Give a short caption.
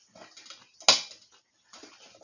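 A screwdriver working a screw on a ceiling fan's mounting fitting: irregular small metallic clicks and scrapes, with a few sharper clicks standing out.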